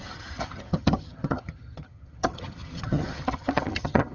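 Irregular knocks and clacks as a valve cover is handled and set down onto the cylinder head of a Ford 7.3 Powerstroke diesel, bumping against the engine as it is worked into place.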